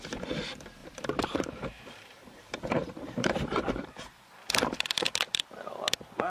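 Scattered clicks, knocks and scrapes of gloved hands working a flexible brake hose and its metal end fitting into the frame bracket above a disc brake caliper, with a quick run of sharp clicks about four and a half seconds in.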